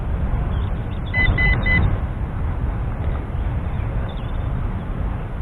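The MJX Bugs 5W drone's radio controller gives three short, quick, high-pitched beeps about a second in. It is the controller's warning beep, sounding along with its 'TX, no signal return' signal alert.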